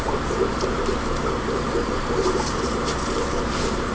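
Steady low background hum with a faint fluttering texture, and a few soft ticks.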